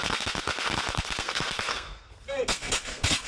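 A ring of small red stick firecrackers going off in rapid succession: a fast string of sharp bangs and cracks. It breaks off briefly about one and a half seconds in, then starts again.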